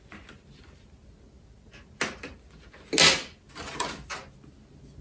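Hands working a fashion doll free of its plastic and cardboard box packaging: scattered sharp plastic clicks and snaps, the loudest about three seconds in, with short pauses between.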